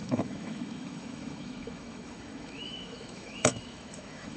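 Knife knocking once, sharply, on a wooden cutting board about three and a half seconds in, with a lighter tap near the start, over a steady low outdoor rush and a couple of short high chirps.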